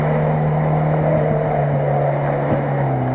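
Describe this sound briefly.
Off-road 4x4 engines revving hard while their wheels spin through mud and water. Revs hold high.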